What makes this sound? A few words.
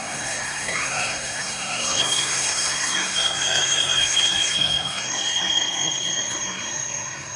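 RC airplane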